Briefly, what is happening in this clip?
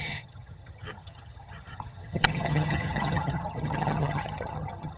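Scuba diver breathing through a regulator underwater.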